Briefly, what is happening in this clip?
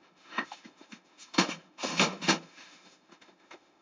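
Oak planks knocked and set down on metal sawhorses: a series of separate wooden clunks.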